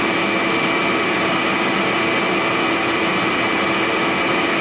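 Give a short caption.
Central Machinery benchtop milling machine, converted to CNC, running a cut on a mold, together with the steady rush of a vacuum hose held at the cutter to clear chips. A loud, unchanging din with a few fixed whining tones.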